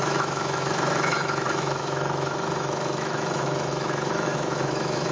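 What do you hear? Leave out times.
NKR-100MPA underground pneumatic drilling rig running: a loud, steady mechanical din of rapid hammering over a constant hum.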